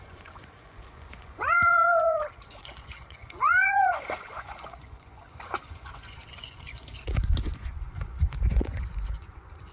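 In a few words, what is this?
cat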